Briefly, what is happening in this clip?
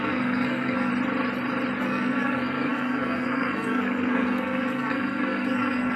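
Electric potter's wheel motor humming steadily as it spins, a constant drone of several held tones.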